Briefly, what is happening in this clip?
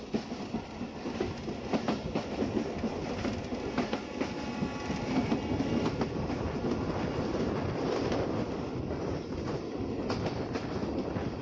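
Bangladesh Railway passenger train, the Mohanonda Express, running at speed, heard from an open coach door: a steady rumble with frequent clicks of the wheels over rail joints.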